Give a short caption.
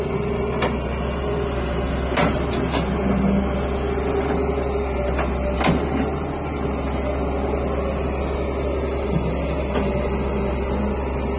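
Doosan Solar wheeled excavator running steadily, its engine and hydraulics working as it digs dry soil, with several sharp knocks as the bucket works the dirt.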